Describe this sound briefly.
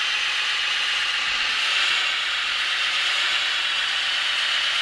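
Scale RC hydraulic Caterpillar 14M motor grader running.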